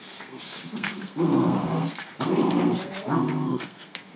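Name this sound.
dog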